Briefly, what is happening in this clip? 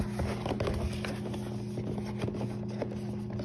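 Cardboard toy box being handled and opened by hand.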